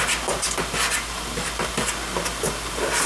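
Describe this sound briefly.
Scissors picking and snipping at the packaging on a cardboard game box: scattered quiet clicks and scratchy rubs.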